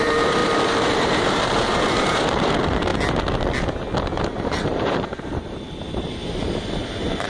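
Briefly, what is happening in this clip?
Tuned two-stroke Mobylette moped engine running hard under way while climbing, with wind rushing on the microphone.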